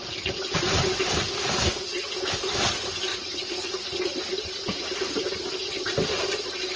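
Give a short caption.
Water running steadily, as from an open tap or pipe, with scattered rustles and knocks as a feed sack is handled.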